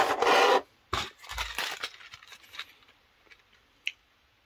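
Clear plastic blister trays being picked up and handled, crinkling loudly for about a second. Scattered plastic clicks and taps follow, with one sharp click near the end.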